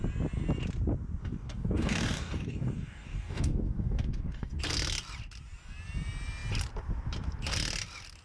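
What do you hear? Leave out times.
A low, noisy rumble.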